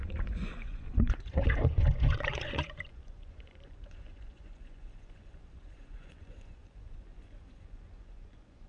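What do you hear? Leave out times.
Kayak capsize.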